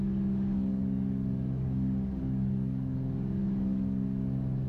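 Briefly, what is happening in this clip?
Cessna 310's twin piston engines at climb power just after takeoff, a steady drone heard inside the cockpit that swells and fades slowly in strength.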